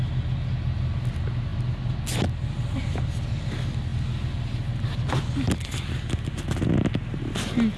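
Steady low rumble of a bus's engine and road noise heard from inside the cabin, with two sharp knocks, one about two and a half seconds in and a louder one at about five and a half seconds.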